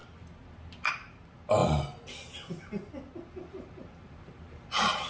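A man burps once, on a full stomach after a big meal: a short burp that falls in pitch, just after a sharp click. A breathy exhale comes near the end.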